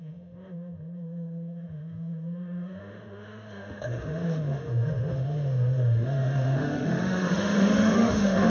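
Rally car engines on a stage. First a steady engine note from a car some way off. Then, after a cut about four seconds in, another rally car approaching, its engine rising and falling through gear changes and growing louder toward the end.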